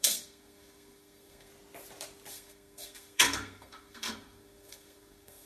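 A few scattered knocks and clicks of things being handled and set down, the loudest a knock with a low thud about three and a half seconds in, over a faint steady hum.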